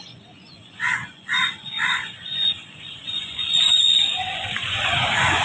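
Three short calls about half a second apart, then an approaching motorcycle whose engine and road noise rise suddenly about three seconds in and stay loud.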